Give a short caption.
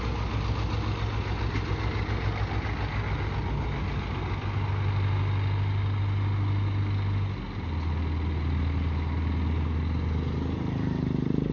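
Diesel engine of a Hydra mobile crane running, its revs rising and falling in steps as the crane moves.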